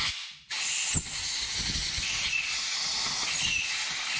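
Compressed-air blow gun hissing into the passages of a Mikuni BS38 carburettor body to blow the airways and fuel ways clear: a short blast, a brief pause, then a long steady blast, with a single click about a second in.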